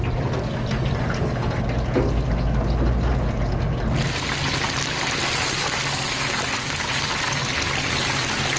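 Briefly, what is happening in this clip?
Water running steadily, like an open tap, over a steady low hum.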